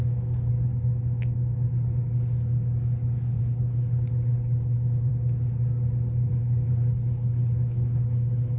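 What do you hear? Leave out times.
Hands handling wet clay on a work board.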